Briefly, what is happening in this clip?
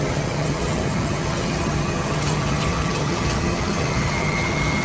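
Steady jet noise from an Airbus A330-200 freighter with Pratt & Whitney PW4000 engines during pushback.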